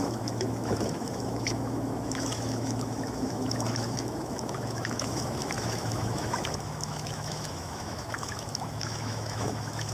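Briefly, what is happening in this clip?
Sea kayak under paddle: water splashing and lapping along the hull, with scattered small drips and splashes from the paddle blades and light wind on the microphone. A low steady hum runs faintly underneath.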